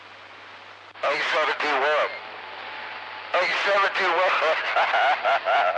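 CB radio receiver picking up another station: a hiss of static opens about a third of half a second in, and a voice comes through it over the speaker in two stretches, the second running past the end.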